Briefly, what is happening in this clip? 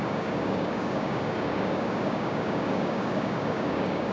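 Steady background hiss of an indoor market hall, with a faint low hum running under it.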